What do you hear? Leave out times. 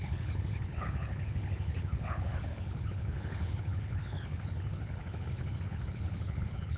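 Open-field ambience.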